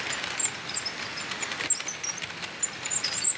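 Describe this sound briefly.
HO scale model freight cars rolling past on the track: a steady metallic rolling hiss from the wheels.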